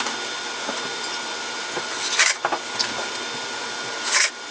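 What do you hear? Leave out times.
Scattered light knocks and clicks of toiletry bottles and containers being set down on the pine shelves of a medicine cabinet, over a steady hiss.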